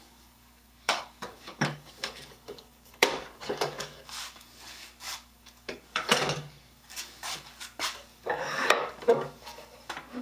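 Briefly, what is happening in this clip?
Hand push drill pumped into a wooden board.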